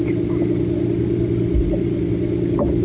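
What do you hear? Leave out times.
Steady low hum of a boat engine running.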